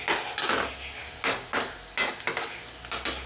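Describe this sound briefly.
Metal spoon stirring and scraping chopped onion and garlic in a metal wok.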